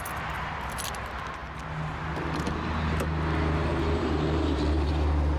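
A car door is opened with a few light clicks of the handle and latch, over a steady low engine hum that grows louder in the second half.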